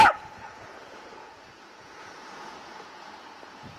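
A sprocker spaniel barks once, very loud and close, just after the start. Steady surf and wind noise follow.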